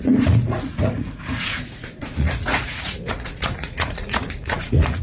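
A string of light knocks, taps and rustles from a card and other things being handled close to the microphone, with a louder thump about a third of a second in and a brief soft hiss in the middle.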